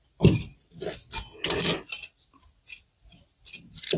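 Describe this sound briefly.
Close-up handling noise from taking apart a valve refacer's driver head spindle: irregular small clicks, knocks and rustles of metal parts and fabric.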